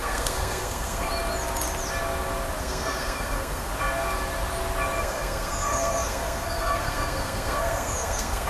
Zur Historischen Mühle, Potsdam, Allemagne - Bell
Church Bell new the castle, Zoom H6, MS Microphone